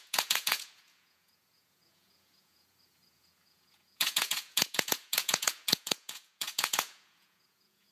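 GHK gas blowback airsoft M4 rifle firing sharp cracks. There are a few quick shots at the start, then after a pause of about three seconds a rapid string of a dozen or more shots lasting about three seconds.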